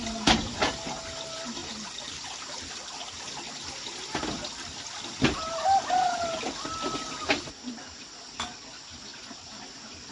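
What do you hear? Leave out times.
Chickens clucking and calling in short, bending calls several times.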